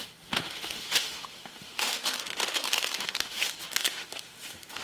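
Shopping bag and packaging crinkling and rustling in irregular crackles as items are handled.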